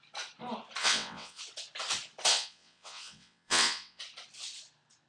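R73 airsoft pump-action shotgun being worked and fired: a string of sharp plastic-and-metal clacks and snaps at uneven spacing, the loudest single snap about three and a half seconds in.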